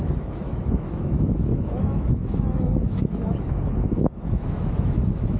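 Wind buffeting the microphone aboard a moving boat, a steady low rumble, with faint voices about halfway through.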